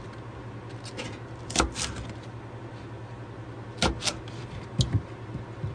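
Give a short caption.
Chef's knife knocking on a plastic cutting board and vegetables being handled.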